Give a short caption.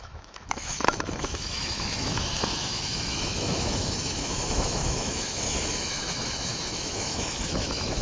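Zip line trolley pulley running along a steel cable.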